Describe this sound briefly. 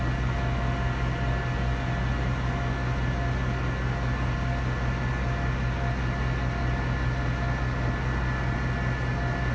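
Crane machinery running steadily during night work: a constant low hum with several steady high whining tones over it.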